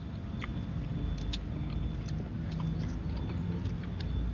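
Eating close to the microphone during a meal of rice, chicken curry and raw vegetables: chewing over a steady low rumble, with a scattering of short sharp clicks.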